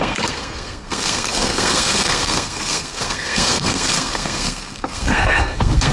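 Rummaging through rubbish in a dumpster: rustling with scattered knocks and clinks of items being moved, and a louder clatter about five seconds in.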